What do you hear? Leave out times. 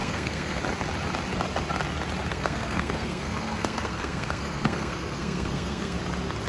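Steady rain falling and pattering on surfaces, with many small drop ticks.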